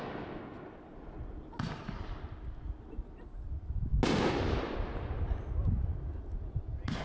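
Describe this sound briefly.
Boomin Bulldog "Blue Hurricane" firework shells bursting in the air with loud bangs.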